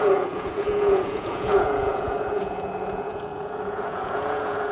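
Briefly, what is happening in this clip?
Electric motor and geared drivetrain of a 1/10 scale Traxxas TRX-4 RC crawler whining under throttle, the pitch wavering a little.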